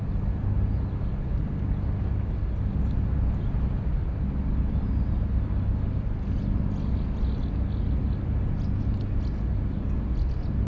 Entrada a la dársena de Fuengirola a las 6.45 de la mañana/ entry to the Fuengirola dock at the 6:45 am
Fuengirola, Spain, 18 July 2012